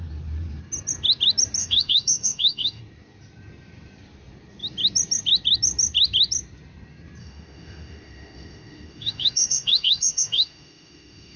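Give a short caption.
Cinereous tit singing.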